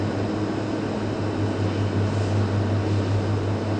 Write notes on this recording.
Recorded inside the reception hall with a Zoom h5. Recorder sitting approx 2 meters high on a ledge. Vending machine has a nice phasing hum.